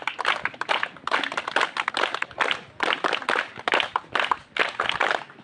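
A group of children clapping their hands continuously and unevenly, welcoming guests as they walk past.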